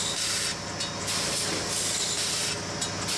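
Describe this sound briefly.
Multihead weighing and vertical bagging machine for screws running under a steady hum.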